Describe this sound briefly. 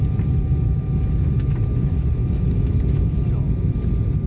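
Jet airliner cabin noise during the descent to land: a loud, steady low rumble of engines and airflow, with faint steady whining tones above it and a few light clicks.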